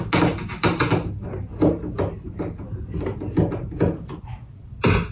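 Irregular knocks and clicks of a wall-cabinet door and its hinge being handled and fitted, with a sharp, loud knock and a second one just after it about four and a half seconds in.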